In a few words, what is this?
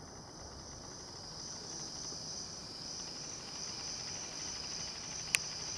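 insects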